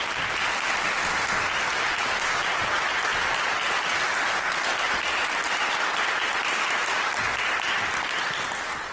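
Audience applauding, a dense patter of many hands clapping that fades away over the last second or two.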